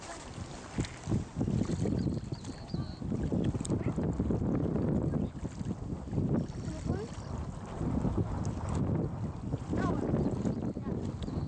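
Wind buffeting the camera microphone out on open water: a loud, gusting low rumble that swells and dips.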